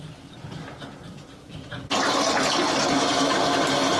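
Water suddenly starts rushing through the boiler drain and hose about two seconds in, then keeps up a steady gush as the heating system is flushed of sediment.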